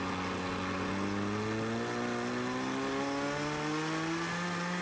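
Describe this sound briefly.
Glow-fuel engine of an RC trainer airplane running with its propeller on a pre-flight run-up. It idles.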